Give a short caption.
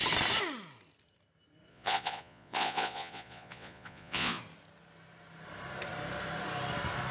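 Pneumatic impact wrench on a Honda Lead 125 scooter's CVT pulley nut.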